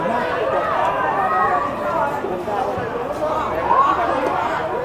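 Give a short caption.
Indistinct chatter of many people talking at once.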